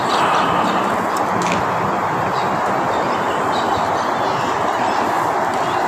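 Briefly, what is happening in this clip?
Outdoor ambience among trees: a steady hiss with scattered short, high bird chirps throughout.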